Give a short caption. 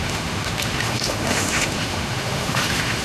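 Hands dabbling and scooping through a shallow muddy puddle: small scattered water splashes and drips, with a faint steady low hum underneath.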